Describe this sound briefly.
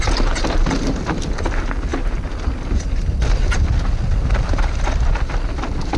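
Scott Genius full-suspension mountain bike descending a dirt singletrack: tyres rolling over dirt and rocks, with constant rattling and clicking from the chain and frame. Wind rushes over the helmet-mounted microphone in a steady low rumble.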